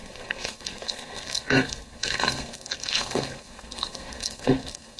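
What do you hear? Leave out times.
A utensil stirring a thick casserole batter in a glass bowl: faint, irregular clicks and scrapes against the glass.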